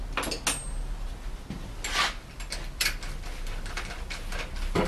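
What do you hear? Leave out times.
Workshop handling noises: scattered clicks and knocks of tools and parts as a bicycle's rear wheel is worked on, over a steady low hum.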